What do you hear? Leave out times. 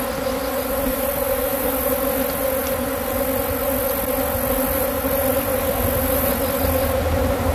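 Steady drone of many alfalfa leafcutter bees buzzing over the flowering crop, holding one pitch with a high hiss that comes and goes above it.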